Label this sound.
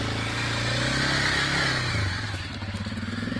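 ATV engine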